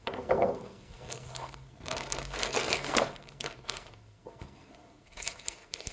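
Thin clear plastic bag crinkling in irregular bursts as it is cut open with scissors and pulled off a small part and its coiled cable.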